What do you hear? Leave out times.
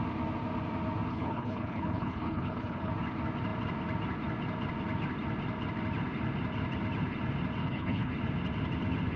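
Ambient drone of many held tones sounding together, steady and unbroken.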